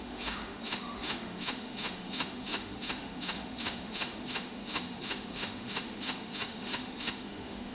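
Cold welding machine's handheld torch firing a steady train of pulse discharges on thin metal plates: sharp snapping clicks about two and a half times a second. They stop about seven and a half seconds in, with one more shortly after, over a steady low hum.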